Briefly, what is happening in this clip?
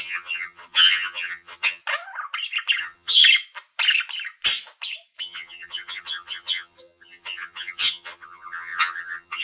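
Budgerigars chattering: a rambling warble of soft chirps and squawks, punctuated by sharp, high single chirps, with a few brief lulls.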